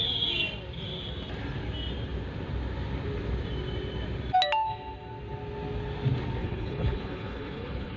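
Steady road and engine rumble heard from inside a moving vehicle in city traffic, with a sharp click about four seconds in followed by a brief tone.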